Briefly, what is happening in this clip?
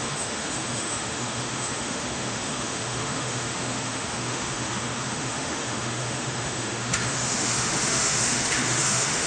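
Bottling-line machinery running: a steady hum under a hiss like spraying water or air.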